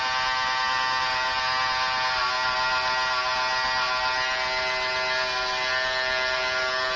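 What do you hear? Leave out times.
Corded electric hair clipper buzzing steadily at one unchanging pitch while it trims line designs into short hair.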